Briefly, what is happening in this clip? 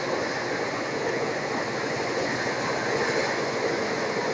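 Steady running noise of a moving passenger train heard from inside the carriage, with a faint steady tone underneath.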